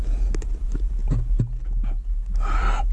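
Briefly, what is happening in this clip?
A rock climber's hard, heavy breathing while climbing: several forceful breaths.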